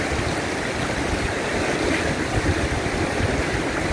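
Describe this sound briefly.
Shallow, clear river water flowing steadily over a gravel bed, a continuous even rush.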